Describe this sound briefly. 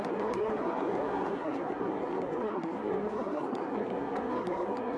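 Propane forge burner running with a steady rushing noise, heating a clay-coated katana blade evenly toward quenching temperature, about 1500 °F.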